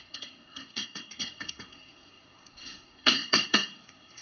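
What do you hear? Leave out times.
Metal cutlery clinking and scraping against dishes during a meal.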